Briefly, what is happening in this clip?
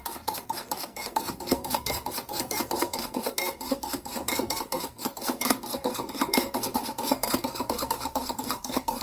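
Metal wire whisk rapidly beating instant coffee, sugar and water into a thick paste in a glass bowl, its wires scraping against the glass in fast, even strokes.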